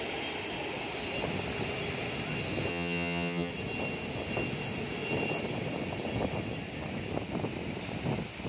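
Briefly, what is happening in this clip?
Steady roar of rough surf and wind from waves breaking on a beach, with a faint steady high whine over it.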